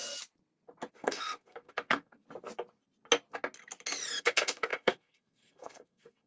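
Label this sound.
cordless drill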